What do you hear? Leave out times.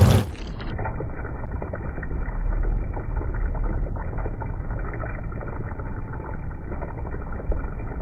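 Chicken and fried brown onions frying in oil and gravy in a pan, sizzling faintly with light crackles as they are stirred.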